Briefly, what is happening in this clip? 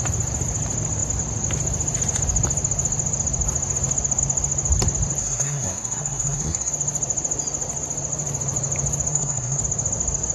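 Insects trilling steadily in one continuous high-pitched note.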